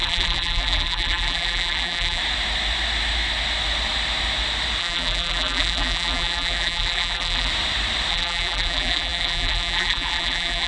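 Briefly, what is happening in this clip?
Steady rush of air around a Fox glider's cockpit canopy on aerotow.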